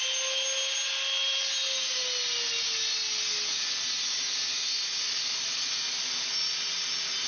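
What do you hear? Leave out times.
Small angle grinder running at full speed and biting into the steel wall of a gas cylinder, a loud steady whine with a shower of sparks.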